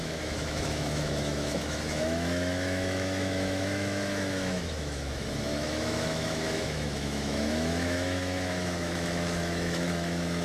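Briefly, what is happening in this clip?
Arctic Cat side-by-side's engine running on the move.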